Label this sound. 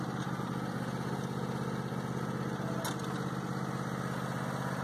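lawn tractor engine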